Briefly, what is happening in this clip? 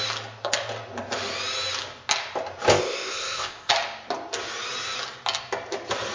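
Cordless drill-driver backing wood screws out of batten strips, one screw after another.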